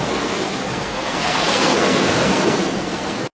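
Ocean surf washing on a beach, swelling about one and a half seconds in, then cutting off suddenly near the end.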